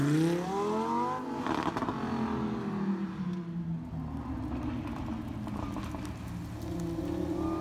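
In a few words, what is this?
car engine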